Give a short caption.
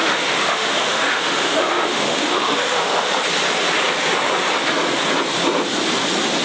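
Pressure washer jet spraying water against the underside of a car bonnet: a steady hiss of high-pressure spray and spatter as the all-purpose cleaner and suds are rinsed off.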